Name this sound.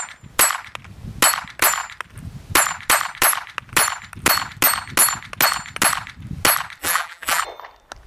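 pistol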